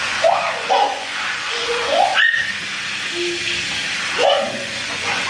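Handheld shower head spraying water onto hair with a steady hiss, while several short rising vocal squeals sound over it.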